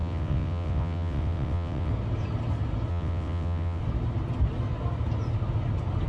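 Steady low background hum with a single dull thump about four and a half seconds in.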